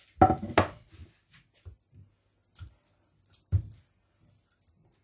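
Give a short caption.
Hands working thin sheets of msemen dough on a countertop: soft pats and taps.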